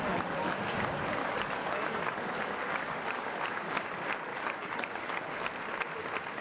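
Audience applauding: many hands clapping, with sharp individual claps standing out over a steady wash.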